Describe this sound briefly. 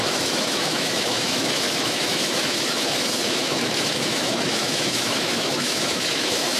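Heavy rain pelting a moving vehicle, heard from inside the cab: a loud, steady hiss of rain on the windshield and body over the road noise, the downpour of a tornado's rain wrap.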